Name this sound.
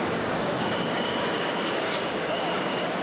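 crowd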